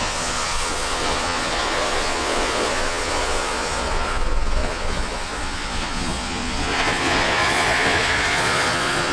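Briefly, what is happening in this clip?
OO-gauge model Class 29 Bo-Bo diesel locomotive running at speed with its coaches: the motor and gears give a steady, noisy rattling buzz, the 'bag of nails' sound, mixed with the wheels running on the track. It runs smoothly, without stalling.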